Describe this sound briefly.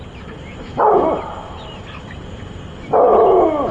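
A dog barking in short, sharp single barks at an uneven pace.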